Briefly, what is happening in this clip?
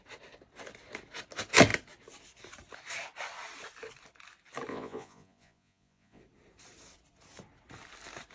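Cardboard box and plastic wrapping handled and opened: cardboard sliding and flaps tearing open, a plastic bag crinkling and paper rustling, in spells with short pauses.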